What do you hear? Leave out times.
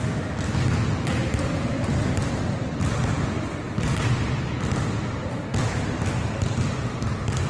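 Running footsteps and repeated ball impacts on a hard sports-hall floor as a boy works through an agility course, bouncing and throwing a basketball and dribbling and kicking a football. The impacts are sharp and irregular and ring in the bare hall, over a steady background rumble.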